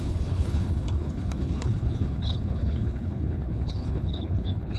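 Steady low rumbling background noise, with a few faint short high chirps and light clicks scattered through it.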